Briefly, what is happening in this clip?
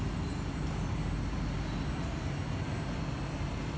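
Steady low rumble and hum of a Kawasaki & CRRC Sifang C151B metro train standing at the platform with its doors open.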